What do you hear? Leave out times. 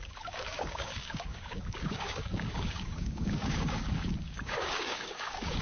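Water splashing in a shallow pond as a hooked fish thrashes at the surface and a person wades through the water.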